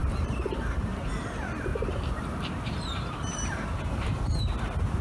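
Gulls calling on a lake, two short cries about half a second and two seconds in, among scattered thin high chirps of other birds, over an uneven low rumble.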